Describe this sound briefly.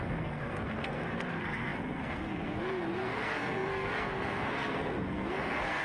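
Sprint car engine at racing speed, heard on board at close range.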